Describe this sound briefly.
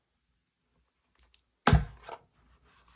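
Cardboard Donruss football holiday box being worked open by hand: separate short scratching and tearing sounds at its taped seals.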